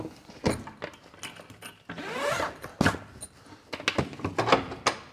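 Fittings at the back of an aluminium truck canopy being worked by hand: a string of clicks and knocks, with a brief wavering squeak about two seconds in and a busier run of knocks near the end.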